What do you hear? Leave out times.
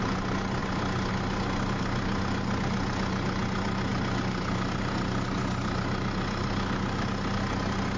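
Miniature DIY two-wheel tractor running steadily as it ploughs, a constant engine-like drone with a low hum that does not change pitch or loudness.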